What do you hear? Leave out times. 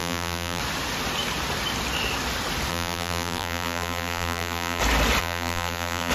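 Shallow stream running over a stony bed, a steady rush of water.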